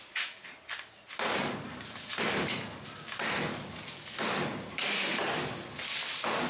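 Small sledgehammer striking a hollow concrete block wall, repeated heavy blows about once a second with a couple of lighter knocks at the start, as the wall is broken out around a wooden window frame.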